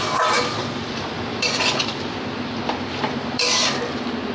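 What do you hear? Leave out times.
A metal spatula scraping and clattering against a metal kadai as a thick mash of banana flower and potatoes is stir-fried, in about five separate strokes.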